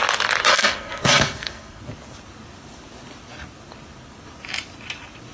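Dry pinto beans rattling and pouring out of a bowl for about a second, followed by a single sharp knock, the loudest sound, as something hard strikes the table. A few faint clicks of beans being handled follow.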